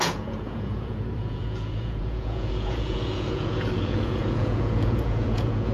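A single sharp click about a third of a second in, over a steady low engine rumble that grows slightly louder toward the end.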